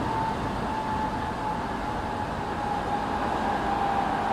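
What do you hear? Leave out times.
Kobe Municipal Subway 1000 series train with Hitachi GTO-VVVF drive, heard running from inside the car: a steady rumble with a whine that slowly drops in pitch.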